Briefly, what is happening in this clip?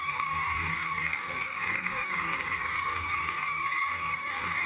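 Quadcopter's four brushless motors and propellers whining steadily, heard from on board the craft, the pitch wavering slightly up and down as the motor speeds are adjusted in flight.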